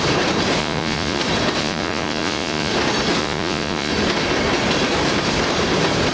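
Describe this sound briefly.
Rock train's open hopper cars rolling past close by: a loud, steady rumble and clatter of steel wheels on the rails.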